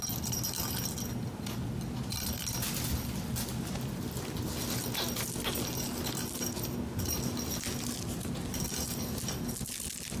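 Small bell inside a plastic cat toy ball jingling in short bursts every few seconds as a kitten bats it about, over a faint steady hum.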